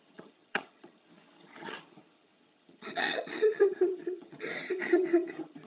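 A girl laughing in breathy bursts from about halfway in, after a quiet stretch broken by a single click.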